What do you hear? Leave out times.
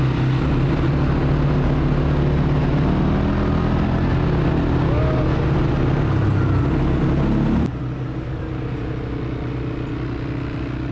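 ATV engines running while riding, a steady loud drone.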